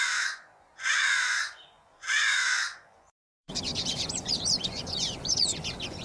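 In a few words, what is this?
crow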